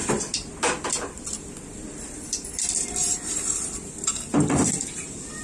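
A stainless-steel plate knocking and scraping against a metal kadai as whole spices are pushed off it into hot oil: a few separate clinks, the loudest about four and a half seconds in.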